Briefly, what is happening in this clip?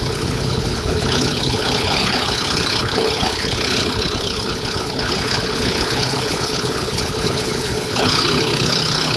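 Tractor-driven PTO wood chipper at work: the tractor engine runs steadily under load while the chipper cuts branches. A rough crunching chipping noise rises and falls several times as bundles of brush are fed through the feed rollers.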